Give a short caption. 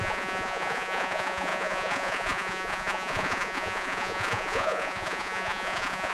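Theatre audience applauding at a curtain call.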